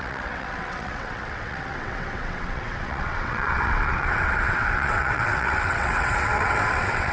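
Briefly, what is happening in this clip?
Incheon Line 2 light-rail train approaching along an elevated track.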